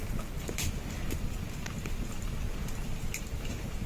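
Wood fire crackling on an open hearth: scattered small pops and ticks, with one sharp crack about a second in.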